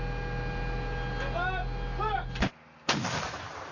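A steady machinery hum inside the M109 Paladin's crew compartment, with a few short voice calls. About three seconds in comes a single loud shot from the Paladin's 155 mm howitzer, heard from outside, which then fades away.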